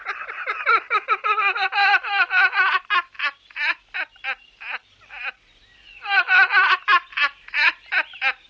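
A man laughing helplessly in high-pitched fits: a long shaking laugh, then short separate bursts about four a second, then another long fit about six and a half seconds in.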